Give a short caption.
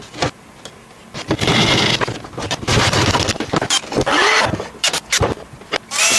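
Woodworking sounds in separate short bursts: a handsaw cutting a wooden batten and a cordless drill-driver driving screws.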